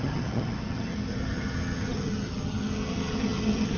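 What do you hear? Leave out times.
BMW S1000RR inline-four engine under heavy wind rush at track speed. The revs dip.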